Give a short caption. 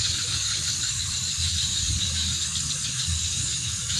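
Night chorus of insects, crickets among them: a steady, high chirring with a pulsing layer that comes and goes.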